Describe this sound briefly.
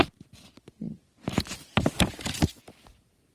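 Scattered soft crinkles, taps and rustles of a picture book's paper pages being handled and turned.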